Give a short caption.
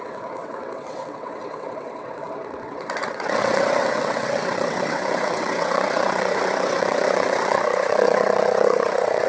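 A chaff cutter with a blower running steadily, chopping dry crop stalks into fodder and blowing the chopped material out of its chute.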